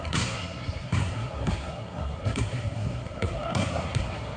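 Volleyballs being struck and bouncing on a hardwood court, a run of sharp irregular smacks and thuds that echo in a large hall.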